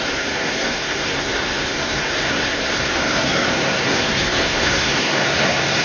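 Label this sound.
miter saw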